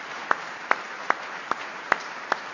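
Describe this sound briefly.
An audience applauding steadily.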